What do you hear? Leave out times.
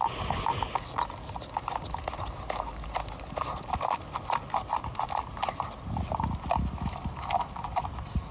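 A boxer puppy licking whipped cream out of a small paper cup.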